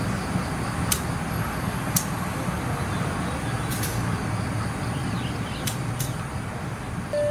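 Diesel locomotive's engine running with a steady low rumble as it hauls a train slowly past, with a few sharp clicks along the way. A train horn starts sounding near the end.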